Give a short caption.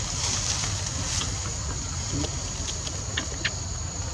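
Steady high insect drone.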